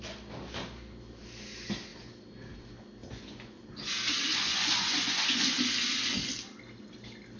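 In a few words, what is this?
water tap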